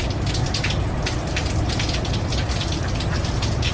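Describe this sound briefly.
Steady rain falling, with many individual drops striking close by as sharp ticks over an even hiss and a low steady rumble underneath.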